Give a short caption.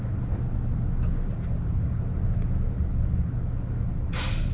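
Steady low rumble.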